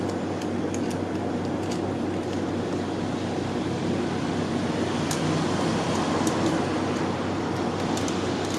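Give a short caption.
Hand work on a tinplate model kit: scattered small clicks, taps and brief scrapes of metal parts and hand tools, in a few clusters, over a steady background hum.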